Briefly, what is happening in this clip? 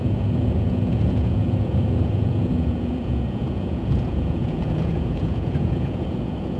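Scania DC12 06 inline-six diesel engine of a Scania K380 coach, heard from inside the coach while it drives, running with a steady low rumble.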